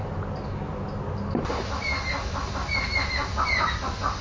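Soft wet squelches and clicks of raw beef being mixed by hand with spice paste in a metal pot, then one sharp click about one and a half seconds in. After the click a bird chirps repeatedly in short falling calls.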